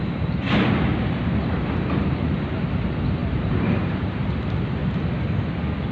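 Steady rumble of a docked ro-ro passenger ferry with its engines running, with a brief louder burst of noise about half a second in.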